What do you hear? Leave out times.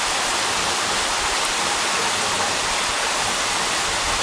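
Steady even hiss of background noise.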